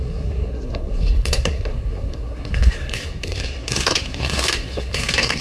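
Footsteps crunching on a dirt field, an uneven string of steps, over a low steady rumble.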